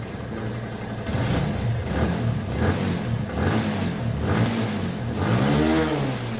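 TVS motorcycle's single-cylinder engine idling at about 1,400 rpm, then revved several times with the throttle. Its pitch rises and falls with each blip, reaching over 5,000 rpm in the biggest one near the end before it drops back toward idle.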